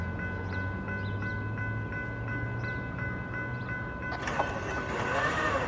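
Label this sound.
crossing bell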